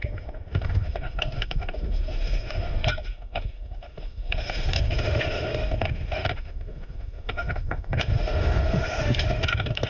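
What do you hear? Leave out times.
Splashing from a swimmer's strokes at the river surface.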